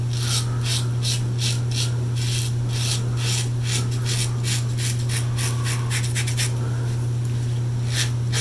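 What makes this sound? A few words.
safety razor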